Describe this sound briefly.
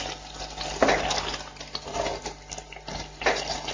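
A spatula stirring and scraping chicken pieces in a thick, wet tomato-yogurt gravy in a nonstick pan, with irregular squelching strokes. This is the karahi being fried down (bhuna) with continuous stirring so the masala does not stick to the bottom.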